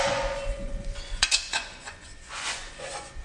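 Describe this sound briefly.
Wrench and metal parts clinking while the exhaust manifold bolts are tightened.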